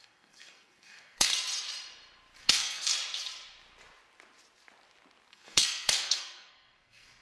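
Arming swords clashing during sparring: two single ringing clashes about a second and a half and two and a half seconds in, then a quick run of three near the end, each ringing and echoing in a large gymnasium.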